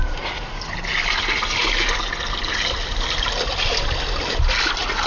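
Water from a garden hose trickling and splashing into a shallow inflatable pool. Two short thumps come late on, louder than the water.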